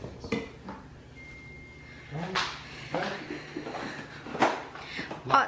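Plastic knocks and clicks of a Nuna Pipa Lite LX infant car seat being lifted off its base and fitted onto a stroller frame, the sharpest knock about four and a half seconds in. A voice is heard faintly in the middle.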